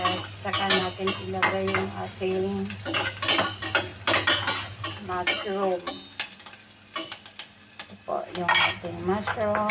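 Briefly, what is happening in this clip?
A spatula scraping and clicking against a stainless steel saucepan as garlic and onions are stirred and fried in a little oil, with light sizzling.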